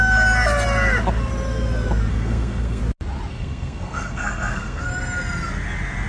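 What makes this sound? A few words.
rooster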